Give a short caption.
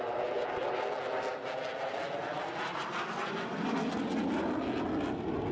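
F-16 fighter's afterburning turbofan (General Electric F110) running at high power through a display pass.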